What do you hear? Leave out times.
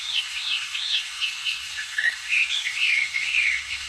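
Chinese hwamei singing at full strength: long, fast runs of varied sweeping notes.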